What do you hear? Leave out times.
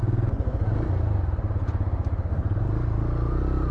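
TVS Raider 125's single-cylinder engine running as the motorcycle is ridden along, its low engine note shifting in pitch a few times.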